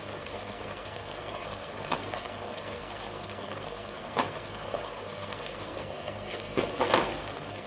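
Tomato-onion masala bubbling steadily in a pan, with a few short knocks as cubed raw potatoes are dropped in.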